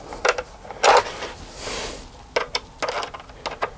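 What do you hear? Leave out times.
Irregular small clicks and knocks of a screwdriver tightening the earth terminal screw on a weatherproof plastic twin socket and handling the wires.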